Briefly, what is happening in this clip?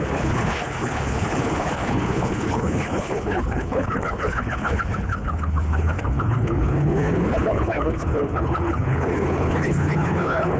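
Car engine and road noise heard inside a moving car, a steady drone that shifts in pitch now and then, with indistinct voices talking over it.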